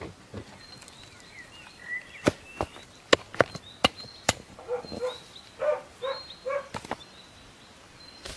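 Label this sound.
stones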